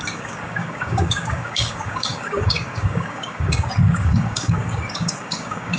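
Close-up chewing of momo chatpate with crunchy Kurkure pieces in it: many small crisp crackles and wet mouth clicks over soft, irregular chewing thuds.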